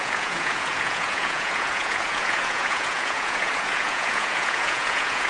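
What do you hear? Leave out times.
Concert-hall audience applauding steadily, a dense, even clapping of a large crowd.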